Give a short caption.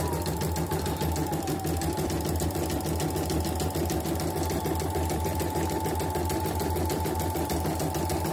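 CNY portable computerized embroidery machine stitching a design.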